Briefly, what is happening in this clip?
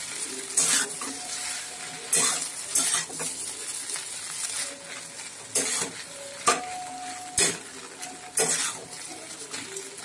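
Egg chow mein stir-frying in a kadai: a steady sizzle.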